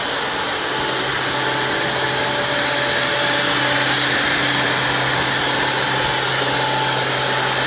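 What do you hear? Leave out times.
Boat travel lift's engine running steadily while it carries a boat in its slings.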